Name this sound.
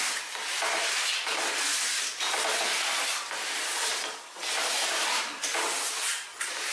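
rubbing wood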